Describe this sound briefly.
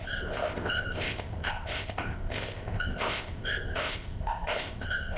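Hand ratchet clicking over and over as it is swung back and forth, with short squeaks in between, while a spark plug is slowly unscrewed from the cylinder head with a 14 mm thin-wall spark plug socket on a long extension.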